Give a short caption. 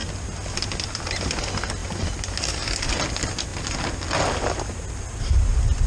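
Light knocks and clicks of plastic scrubber jars and their tubing being handled and set down on a wooden box top.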